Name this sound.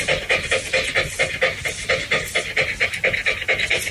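dog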